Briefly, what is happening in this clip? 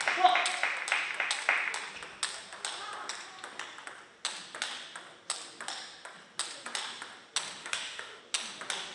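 Table tennis ball clicking off the rackets and the table in rallies, with stretches of loud voices echoing in the hall.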